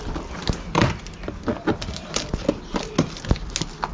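Scissors cutting open a cardboard box: a run of sharp, irregular snips and clicks, the loudest about a second in.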